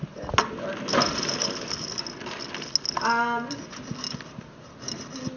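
Clear plastic food container with a snap-on lid being gripped and worked by hand: scattered clicks and knocks of the plastic, with one short pitched sound about halfway through.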